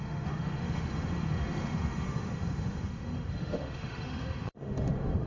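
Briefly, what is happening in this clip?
Busy street traffic: motorbike and scooter engines and passing cars in a steady rumble.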